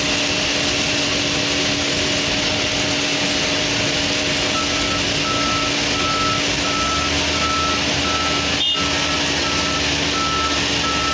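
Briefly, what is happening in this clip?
LOVOL wheel loader's diesel engine running steadily as it works, with deeper surges in stretches.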